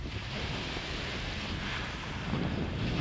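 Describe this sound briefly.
Small waves breaking and washing over a pebble beach, surging in three rushes.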